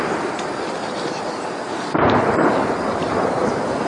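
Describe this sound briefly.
Fireworks shells bursting in a series of sharp bangs, each ringing on briefly.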